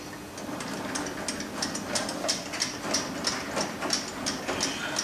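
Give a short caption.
Hafco Metalmaster lathe carriage being cranked along the bed by its apron handwheel.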